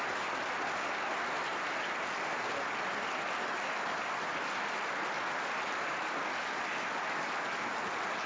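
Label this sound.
audience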